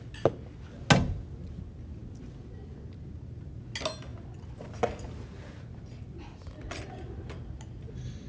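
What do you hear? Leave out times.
Cutlery and dishes clinking and knocking on plates and trays: a string of separate sharp clacks.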